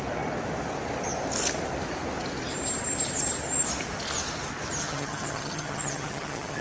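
Steady rush of a swift river flowing past the bank, with a few faint, brief high-pitched whistles and ticks over it.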